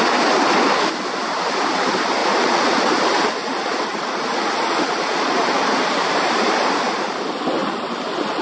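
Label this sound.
river rapids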